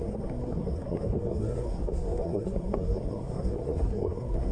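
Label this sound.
bicycle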